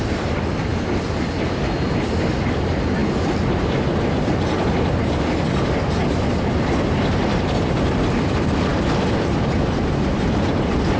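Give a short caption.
Steam-hauled mixed freight train running, heard from an open coach window: wheels clicking over rail joints over a steady rolling rumble, with the NRZ 14A Garratt working ahead.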